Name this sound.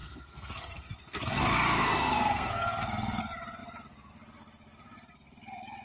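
motorcycle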